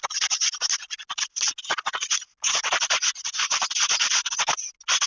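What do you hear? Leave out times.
Mud splatter being wiped off a wall board by hand: quick back-and-forth rubbing strokes.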